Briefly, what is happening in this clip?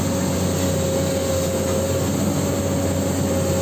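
Huina 1594 RC excavator working in sand: a steady mechanical drone with a constant whine, broken by a few faint clicks.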